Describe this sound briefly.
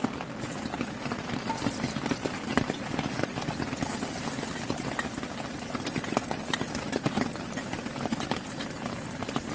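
Heavy rain pattering steadily on a tent fly, a dense crackle of drops.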